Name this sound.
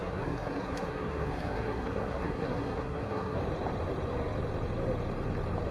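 vehicle engine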